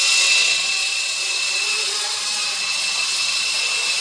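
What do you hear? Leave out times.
Blade 120 SR micro RC helicopter in flight: a steady high electric-motor whine with the hiss of the spinning rotor blades, its pitch rising and dipping slightly as the head speed changes.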